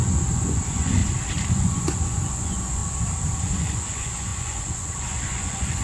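Insects droning steadily at a high pitch, over a low rumble that eases after about four seconds; a single click about two seconds in.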